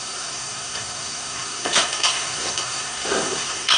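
A few small, sharp clicks in a quiet small room, about a second apart, the sharpest just before the end, with a short low murmur between the last two.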